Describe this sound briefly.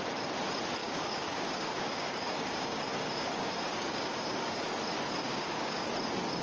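Outdoor spring ambience.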